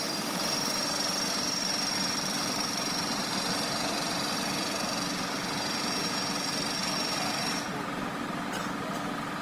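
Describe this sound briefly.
Road-works machinery.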